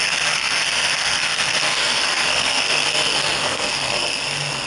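Model electric train running along the layout's track: a steady rolling, whirring noise over a low hum, slowly fading as the train moves off.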